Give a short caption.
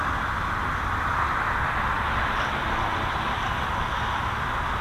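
Steady road-traffic noise with a low rumble underneath.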